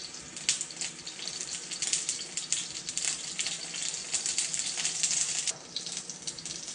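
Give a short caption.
Oil sizzling and crackling in a frying pan as ginger, scallion and whole spices fry in it: a steady hiss full of fine pops.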